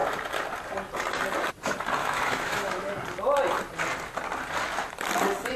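Thin plastic grocery bags rustling and crinkling as they are handled and unpacked, with a louder rustle about five seconds in.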